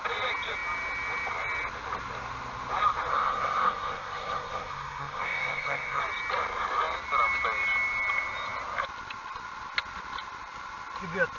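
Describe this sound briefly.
Thin, radio-filtered voices talking in bursts over a CB radio in the car, with pauses between the exchanges.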